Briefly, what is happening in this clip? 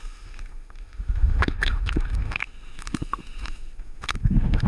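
Scuba diver breathing through a regulator, heard through a helmet-mounted camera housing under the diver's hood.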